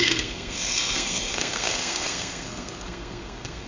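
Liquid oxygen boiling off with a hiss where it has been poured over the cold magnets. The hiss swells about a second in and fades away over the next two seconds.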